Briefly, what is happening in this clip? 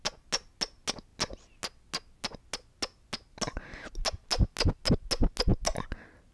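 Close-miked mouth sounds made with the lips right on a small handheld microphone: runs of quick tongue and lip clicks and smacks.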